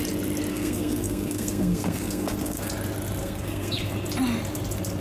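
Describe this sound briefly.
Steady trickle of running water, with a few short faint clicks.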